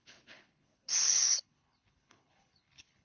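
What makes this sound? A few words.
owl chick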